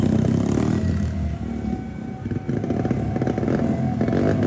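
Several motorcycle engines running together, a steady, loud mechanical drone.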